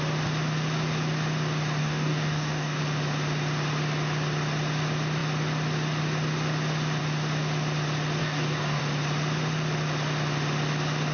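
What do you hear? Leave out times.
Ski tow boat's engine running steadily at towing speed, a constant low drone, over an even rush of water.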